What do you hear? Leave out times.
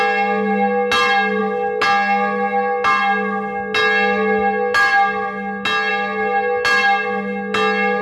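A single swinging bronze church bell, cast in 1658 and sounding G♯3, rung in its wooden frame.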